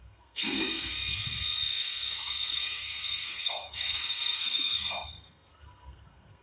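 Compressed air hissing from a pneumatic tool at the front differential in two bursts: a long one of about three seconds starting half a second in, then after a brief break a shorter one of about a second and a half.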